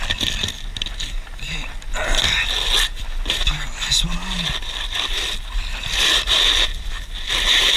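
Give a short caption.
Asphalt roof shingles being handled and worked by hand.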